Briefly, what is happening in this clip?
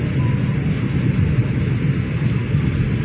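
Steady low rumble of a New York City subway car, heard from inside the car as the 4 express train rolls along the platform pulling into a station.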